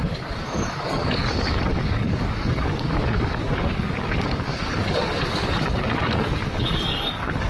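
Volvo crawler excavator's diesel engine running under load with a steady rumble, as its bucket digs into broken rock at the start and swings round. Rock clatters and knocks as it tips the load into the tipper truck's body near the end.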